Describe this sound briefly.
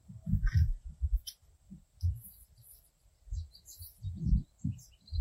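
Bermuda grass runners being pulled up by hand from the soil: irregular crackling and rustling of grass stems and roots tearing loose, with soft low thuds.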